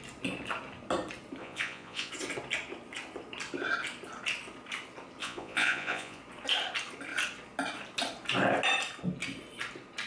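Metal fork clinking and scraping irregularly against a ceramic plate while twirling sauce-coated pasta, with close-up wet chewing and lip-smacking of someone eating it.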